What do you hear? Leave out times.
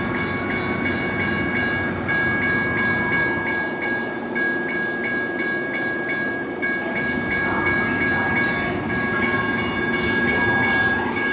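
Light-rail train (Siemens S70) standing at a station platform, its electrical equipment giving a steady high whine of several tones.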